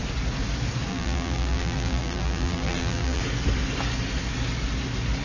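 Onions, green peppers and carrots sizzling in butter in a stainless steel skillet, a steady hiss. A couple of sharp knocks near the end, from the metal tongs turning the vegetables against the pan.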